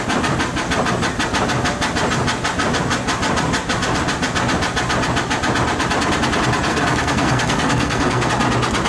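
1904 American LaFrance steam fire engine pumping: its steam cylinders exhausting in a rapid, even chuff, several beats a second.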